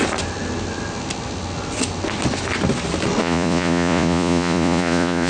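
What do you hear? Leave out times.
Scattered sharp clicks and light scratches of Maltese puppies' paws and claws on puppy pads and the pen wall, over a faint steady hum.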